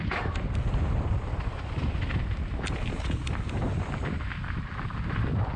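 Wind buffeting a helmet-mounted camera's microphone on a fast mountain bike descent, over the rumble of tyres on a dirt trail, with a few sharp clicks and knocks from the bike and trail.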